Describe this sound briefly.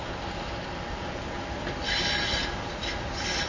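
Diesel locomotive approaching on a curve: a steady low engine rumble.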